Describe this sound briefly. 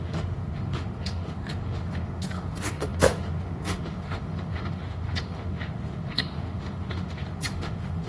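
Close-miked eating: chewing and biting on a crisp lettuce leaf and mapo tofu with rice, with frequent small crunches and mouth clicks over a steady low hum.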